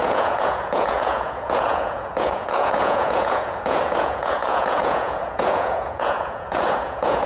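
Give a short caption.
Fireworks display.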